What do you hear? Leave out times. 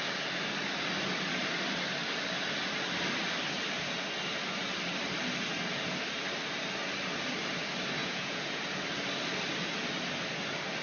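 Sammic SL1200BP hood-type commercial dishwasher running its wash cycle: a steady rush of water spraying inside the closed stainless-steel hood.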